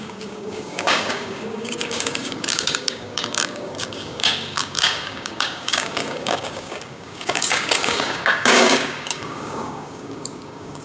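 Stiff plastic clamshell packaging of a DDR4 laptop RAM kit crackling and clicking as it is pried open and the modules taken out: a string of irregular sharp clicks and rustles, with a louder crackle about eight seconds in.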